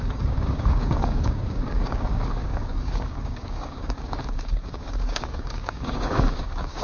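Downhill mountain bike ridden fast down a dry dirt trail: tyres rolling and crunching over dirt and dead leaves, with the bike clattering and sharp clacks over bumps. A brief falling tone is heard near the end.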